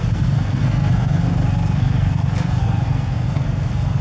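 A steady low rumble, like a running engine, with a faint click a little over halfway through.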